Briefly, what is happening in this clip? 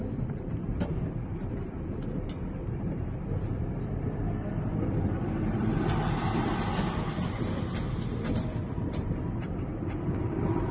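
Vehicle driving over rough, broken pavement: a steady low road and engine rumble with frequent sharp knocks and rattles.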